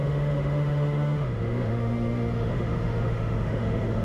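Sportbike engine running at low revs while riding slowly, over a steady rush of wind and road noise; the engine note drops a little about one and a half seconds in, then holds steady.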